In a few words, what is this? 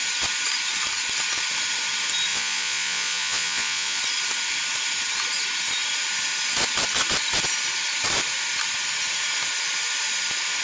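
laptop parts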